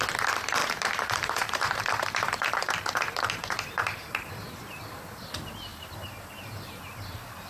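Applause, lots of hands clapping for about four and a half seconds, then stopping.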